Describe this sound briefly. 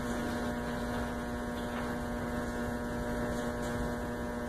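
Steady electrical mains hum with a stack of even overtones, faint throughout.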